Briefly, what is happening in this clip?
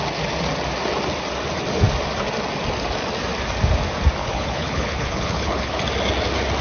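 Gauge 1 model trains running on an outdoor layout.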